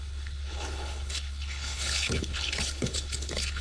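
A few sharp knocks as a rusty iron cleanout plug is handled and set back into a drain opening, with one louder knock a little past halfway. A steady low hum runs underneath.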